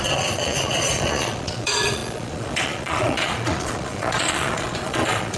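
Scattered light clinks and knocks of bowls, bottles and caps being handled on a tabletop during slime-making, with a sharper knock about two seconds in.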